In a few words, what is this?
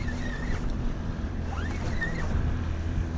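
boat engine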